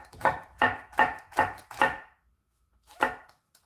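Chef's knife slicing green chillies on a wooden cutting board: sharp, even knife strokes about two or three a second, stopping for about a second past halfway, then starting again.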